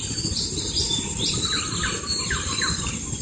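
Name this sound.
bird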